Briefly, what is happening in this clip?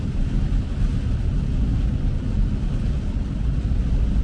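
Steady low rumble of a car driving on a wet road, heard from inside the cabin.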